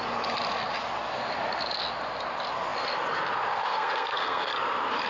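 Aerosol spray paint can hissing in a series of short bursts as paint is sprayed onto a wall.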